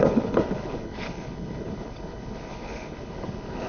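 Two light clicks about a third of a second apart near the start, from plates and an olive oil bottle being handled on a kitchen counter, over a steady background hiss.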